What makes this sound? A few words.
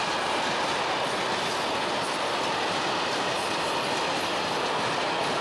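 freight train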